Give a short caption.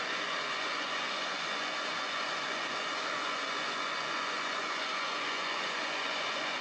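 Propane torch burning with a steady hiss.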